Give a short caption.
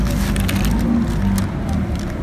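City bus engine and road noise rumbling steadily inside the bus, with tissue paper and a cardboard shoebox crinkling and rustling as they are handled.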